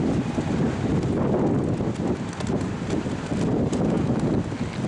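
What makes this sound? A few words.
wind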